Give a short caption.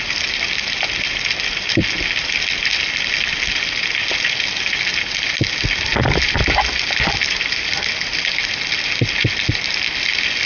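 Underwater ambience over a rocky reef: a steady fizzing crackle, with scattered sharp knocks.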